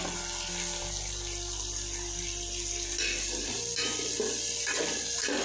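Cauliflower florets and long beans sizzling as they fry in hot ghee in a metal pot. From about three seconds in, a metal spoon scrapes and knocks against the pot as the vegetables are stirred.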